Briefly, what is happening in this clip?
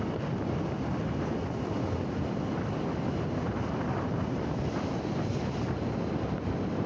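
Steady rushing noise of a car travelling at highway speed: tyre and road noise mixed with wind buffeting the microphone.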